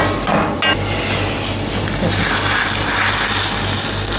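Onions, tomatoes and green lentils sizzling in a hot steel pan while a wooden spoon stirs them, with a few sharp knocks in the first second.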